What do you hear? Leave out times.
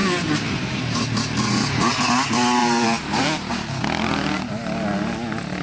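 Dirt bikes' engines revving and accelerating, the pitch rising and falling as the riders work the throttle.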